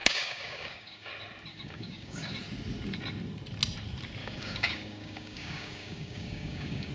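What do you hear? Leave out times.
Shotguns firing at driven game birds.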